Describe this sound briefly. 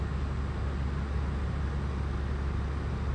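Steady low rumbling background noise with no changes in level.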